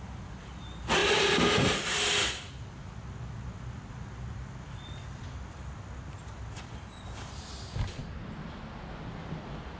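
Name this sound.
winch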